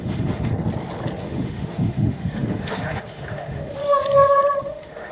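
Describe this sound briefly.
Mountain bike riding down a dirt singletrack covered in dry leaves: tyre and trail noise with rattles and knocks from the bike.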